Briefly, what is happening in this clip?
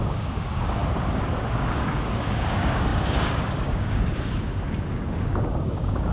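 Wind buffeting a GoPro Hero 7 Black's microphone while cycling: a loud, steady low rumble.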